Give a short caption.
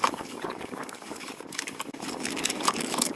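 Clatter and scraping of a wooden roll-top camp table being unpacked from its fabric carry bag and set up on a wooden deck.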